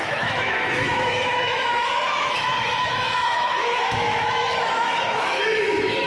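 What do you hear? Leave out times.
Basketball being dribbled and bouncing on a gym's hardwood floor during live play, with players and spectators calling and shouting throughout, echoing in the large gym.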